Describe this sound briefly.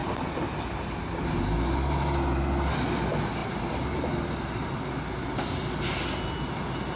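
Diesel engine of a MAN TGS 33.470 heavy fire tender running as the truck manoeuvres.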